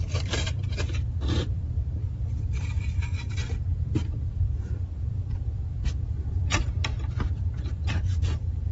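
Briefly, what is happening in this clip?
Small objects being handled and set down: rustling, scraping and light clicks of stones and crystals placed on a moss-lined tray, in scattered spells over a steady low hum.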